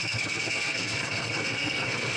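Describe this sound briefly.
Lada rally car's engine running hard on an ice track, its pitch rising and falling with the throttle and gear changes over a steady hiss of tyres on ice and snow.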